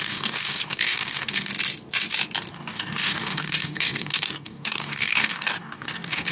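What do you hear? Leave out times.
Glass marbles rolling along the zigzag grooves of a wooden marble-run board and clacking against one another as they queue up in the channel: a dense, uneven stream of clicks over a steady rolling rumble.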